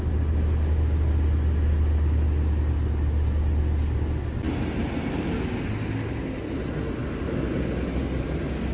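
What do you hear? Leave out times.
Coach bus engine and road noise heard from inside the cabin while driving on a highway, a steady low drone with vehicle horns sounding.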